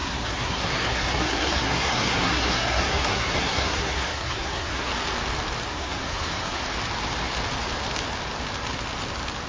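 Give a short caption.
Steady rain falling on a wet city street: an even hiss with a few faint drip ticks.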